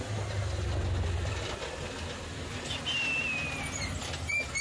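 Side-by-side utility vehicle driving on a dirt track: a steady low engine and drivetrain rumble. A thin, falling whistle comes about three seconds in, and two short chirps follow near the end.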